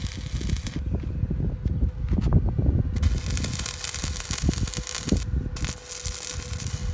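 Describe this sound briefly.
Manual stick arc welding of rebar onto a small steel plate: a crackling, sputtering arc that stops and restarts several times.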